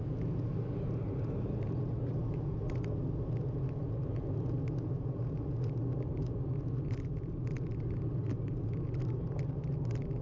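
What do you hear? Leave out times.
Steady low rumble of wind and road noise on a cyclist's camera while riding in traffic, with frequent small clicks and rattles.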